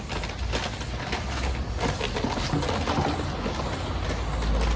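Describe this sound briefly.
A paste brush scraping and swishing over a paper poster on a concrete wall as glue is spread on it, with rustling and small knocks of the paper.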